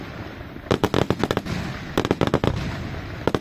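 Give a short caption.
Daytime fireworks display.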